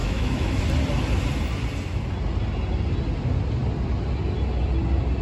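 Outdoor city ambience: a steady low rumble with a hiss above it, which shifts slightly about one and a half seconds in.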